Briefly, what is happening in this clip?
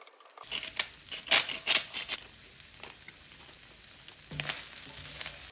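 Egg fried rice sizzling in a hot cast-iron frying pan, heard in several short takes, with wooden spatulas scraping and stirring the rice.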